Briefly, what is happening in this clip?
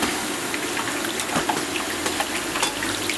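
Hot oil sizzling and crackling steadily in a large wok as a giant parotta deep-fries, over a low steady rumble.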